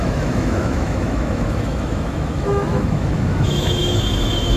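City road traffic running steadily, with a couple of brief horn beeps near the middle and a shrill high-pitched tone during roughly the last second and a half.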